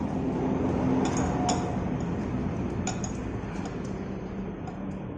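A few scattered small metallic clicks and clinks as the parts of a motorcycle rear brake caliper are handled and worked loose, over a steady background hiss.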